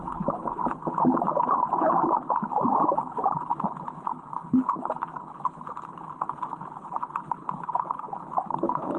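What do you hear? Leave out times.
Muffled underwater noise picked up by a submerged camera: a dense low rumble of water movement with faint knocks and a low hum.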